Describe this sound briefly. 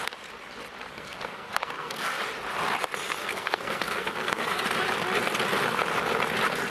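Ice hockey play on an outdoor rink: skate blades scraping the ice and sticks clacking, under players' indistinct shouts.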